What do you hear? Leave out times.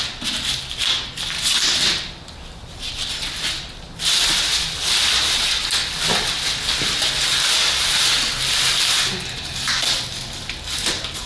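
Thin plastic sheeting and painter's tape being peeled off a chair seat and bunched up by hand: irregular crinkling and rustling with short tearing rasps.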